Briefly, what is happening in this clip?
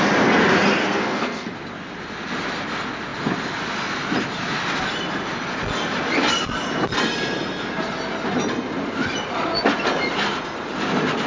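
Covered freight wagons rolling slowly past close by, wheels clicking over the rail joints with brief high wheel squeals.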